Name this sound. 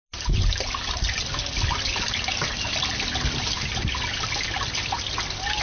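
water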